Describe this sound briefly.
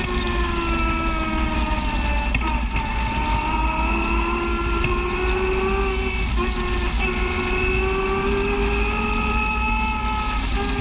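Side-by-side UTV driving along a dirt trail, heard from on board.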